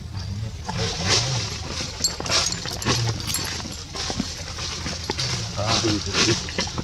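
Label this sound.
footsteps on leaves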